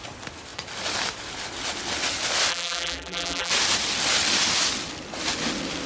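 Plastic garbage-bag liner rustling and crackling in several bursts as it is handled and pulled open inside a backpack, with a single sharp click just under a second in.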